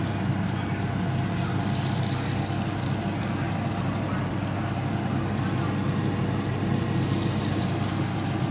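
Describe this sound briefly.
Breaded chicken nuggets deep-frying in hot oil in a small pan.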